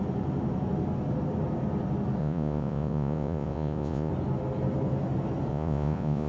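Steady running noise heard from inside a moving New Flyer D40LF city bus: its Detroit Diesel Series 50 diesel engine running, with road and cabin rumble.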